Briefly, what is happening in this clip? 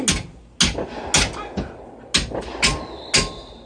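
Consumer firework going off.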